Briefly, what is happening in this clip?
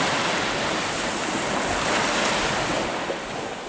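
Ocean surf breaking on the beach.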